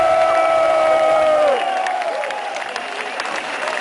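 A live heavy-metal band's final sustained chord rings out and stops sharply under two seconds in. It leaves a large festival crowd cheering and applauding.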